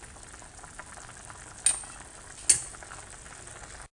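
A pot of stew with bamboo shoot simmering on a gas stove, a faint steady bubbling. A metal ladle stirs it, with two sharp clicks against the metal pot a little under a second apart near the middle.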